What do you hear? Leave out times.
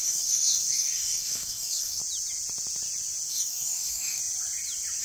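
Lombok yellow white-eye (kecial kuning) singing.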